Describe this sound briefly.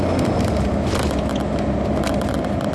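Detroit Diesel Series 60 diesel engine of a 2002 MCI D4000 coach, heard from the rear seats inside the bus while it drives.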